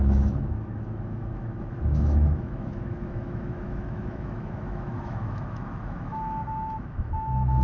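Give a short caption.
A vehicle engine running steadily.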